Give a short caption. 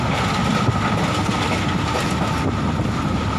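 Express passenger coaches running through a station at full line speed, heard from the coach doorway: a steady rushing rumble of wheels on the track, with a scatter of clicks and a steady hum over it.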